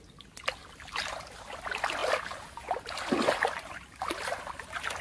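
Water splashing and sloshing in irregular bursts as a person moves and wades through shallow muddy water.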